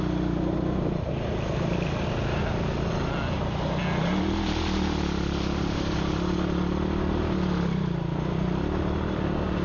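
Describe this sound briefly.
ATV engine running steadily, its pitch drifting up and down a little throughout.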